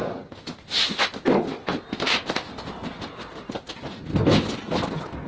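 About four sharp knocks and clunks with quiet between them, from woodworking machinery being shifted: a panel saw's sliding table pushed aside and a 14-inch bandsaw on a wheeled base being moved out.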